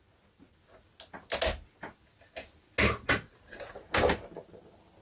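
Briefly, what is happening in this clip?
Scattered sharp clicks and light knocks of gloved hands handling plastic parts, hoses and wiring inside an opened coffee machine.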